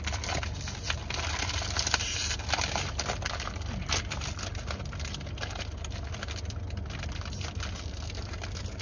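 Crinkling and crackling of a plastic snack wrapper being handled and worked open by hand, in many quick irregular crackles. A steady low hum runs underneath.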